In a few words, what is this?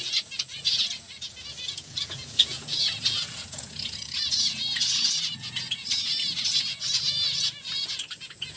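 finch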